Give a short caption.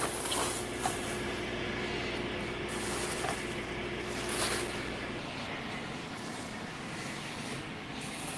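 Tap water running into a steel sink as radishes are rinsed.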